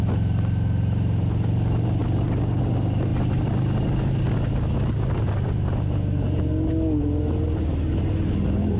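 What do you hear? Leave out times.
A vehicle engine running steadily on the move, with heavy wind noise on the microphone.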